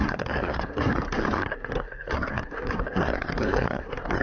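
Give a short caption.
Riding noise from a bicycle ride: a steady rumble and rush of wind.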